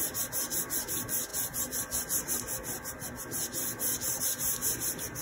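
Fingertips rubbing back and forth over a sheet of paper laid on polymer clay, burnishing it flat: a faint, quick, steady run of papery rubbing strokes, several a second.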